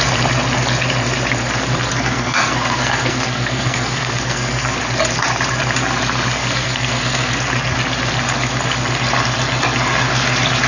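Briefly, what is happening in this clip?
Sweet potato slices frying in hot oil and brown sugar in a pan: a steady sizzle and bubbling over a low steady hum.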